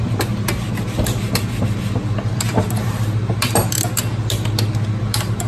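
Ratchet of a torque wrench clicking in short, irregular runs as the cylinder-head bolts of a Yanmar 3JH3E marine diesel are tightened down, over a steady low hum.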